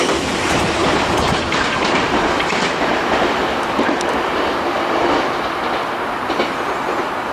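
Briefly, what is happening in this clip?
A JR Kyushu 787-series electric express train passing through a small station at speed. Its rumble builds as it approaches.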